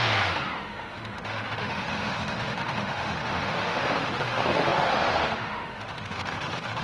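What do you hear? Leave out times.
A competition pulling tractor's engine at full power, hauling the weight sled down the track.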